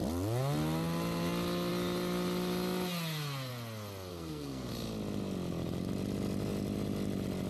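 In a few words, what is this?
brush cutter engine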